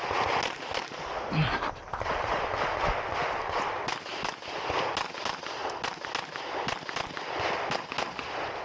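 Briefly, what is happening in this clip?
Rapid pistol fire from a 9mm Canik METE SFT Pro during a timed competition stage run: strings of fast shots broken by short pauses.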